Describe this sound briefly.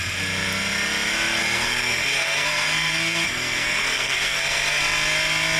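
Porsche Cayman race car engine at full throttle.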